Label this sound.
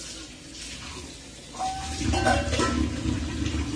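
water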